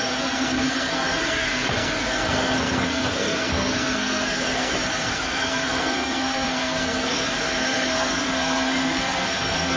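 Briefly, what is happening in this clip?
Tineco cordless wet-dry floor cleaner running steadily with a constant motor hum and whine as it is pushed over hardwood, with a few light knocks.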